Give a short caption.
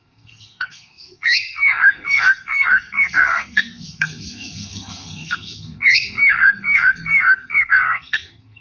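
Pet cockatiel whistling.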